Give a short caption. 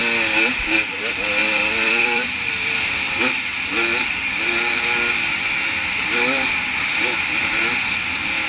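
Enduro dirt bike engine revving up and dropping back over and over as the throttle is opened and closed.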